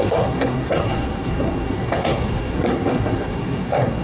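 Irregular sharp clicks and knocks, some in quick pairs, from wooden chess pieces being set down and chess-clock buttons being pressed at nearby boards.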